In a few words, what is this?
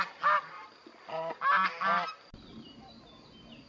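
goose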